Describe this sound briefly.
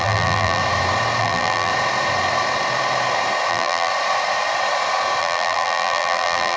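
Portable laser engraver running while it engraves: a steady whir with several fixed whining tones from its fan and motors.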